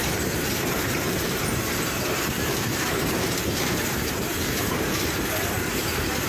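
Passenger train running, the steady rumble of its wheels on the track heard from inside a carriage, with faint clicks of the wheels over rail joints.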